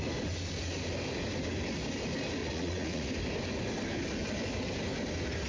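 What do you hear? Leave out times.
CSX mixed freight train's cars, tank cars and covered hoppers, rolling past close by: a loud, steady noise of steel wheels running on the rails that goes on without a break.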